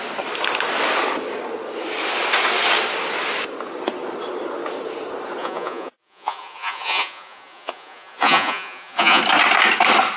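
Rustling and handling noise with scattered sharp clicks. After a sudden break, a few short bursts of clicking and clatter follow, the last of them from the plastic lid of a single-serve coffee maker being worked.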